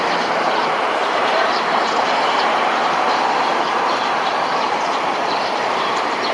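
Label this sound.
jet airliner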